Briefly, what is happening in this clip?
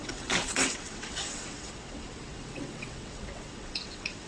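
Close-miked mouth sounds of eating McDonald's French fries: clusters of crisp clicks and crunches while chewing.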